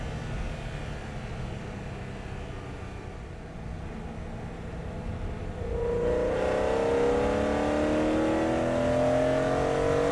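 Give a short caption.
BMW E46 M3's S54 straight-six breathing through an Eventuri carbon-fibre intake, heard from inside the cabin.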